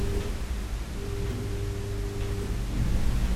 Quiet atmosphere of an old House, avenue Galliéni, Saint-Girons, France - Quiet atmosphere in a bathroom in an old house
Atmosphere in a bathroom of an old house, in 6 avenue Galliéni, St Girons, France. Clocks, neon, cars and doors...